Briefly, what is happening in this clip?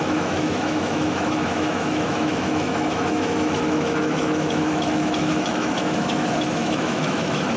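XY-OQ-7000K double-deck serviette tissue folding machine running steadily: a continuous mechanical hum with several held tones from its drives and rollers, and a few faint clicks.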